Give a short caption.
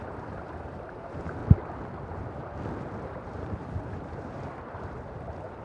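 Steady rush of river current with wind buffeting the microphone.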